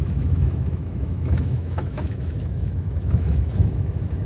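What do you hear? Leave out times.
2020 Ford Ranger truck driving off-road: a steady low rumble of engine and tyres, with faint scattered clicks and rattles.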